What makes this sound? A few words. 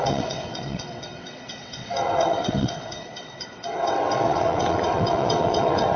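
train horn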